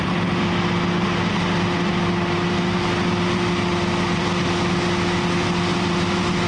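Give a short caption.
New Holland CX8.70 combine harvester running steadily while threshing wheat: a constant engine hum with a thin whine from the threshing machinery.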